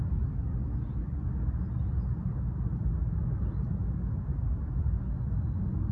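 Steady low outdoor rumble of wind and distant traffic, with a few faint bird chirps.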